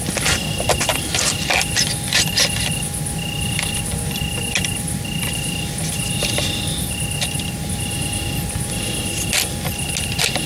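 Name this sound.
cricket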